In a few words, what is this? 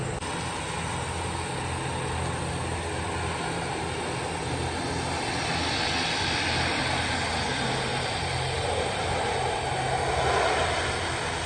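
airplane engine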